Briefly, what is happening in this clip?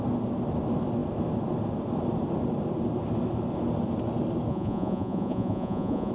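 Steady engine and tyre road noise heard from inside a car cruising at motorway speed, a low rumble with a constant hum.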